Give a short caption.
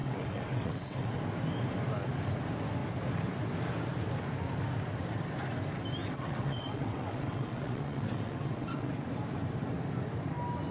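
Many small motorbike engines running together with a crowd of voices talking over them, a steady busy din.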